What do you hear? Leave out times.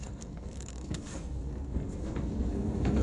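Steady low rumble of a car rolling over a rough, potholed street, heard from on board, with scattered knocks and rattles.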